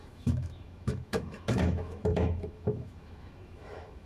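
A quick series of about eight knocks and thumps, bunched over two and a half seconds and loudest near the middle, as furniture is handled and shifted.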